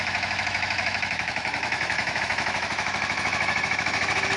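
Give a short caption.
Captain compact tractor's diesel engine running steadily under load, driving a rear-mounted rotavator that is tilling the soil.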